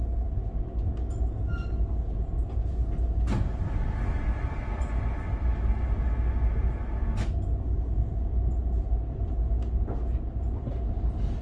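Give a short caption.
Passenger train running, heard from inside the car: a steady low rumble of wheels on rail with a constant hum and scattered clicks and knocks.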